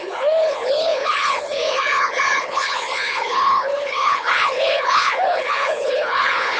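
A large crowd of schoolchildren shouting together, their many voices overlapping, dying down near the end.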